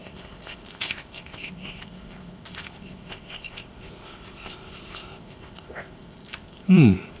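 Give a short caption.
Close-up crunching and chewing of dry, uncooked Mi Sedaap instant noodles eaten by hand.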